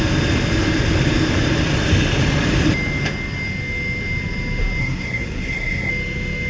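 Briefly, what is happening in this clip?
EH-101 Merlin helicopter running in a hover, heard from its cabin: a steady rush of turbine and rotor noise over a high engine whine, broken by a few sudden brief dropouts.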